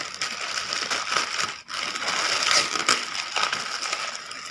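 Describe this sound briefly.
Clear plastic mailer bag and brown paper envelope crinkling and rustling as a parcel is pulled open by hand.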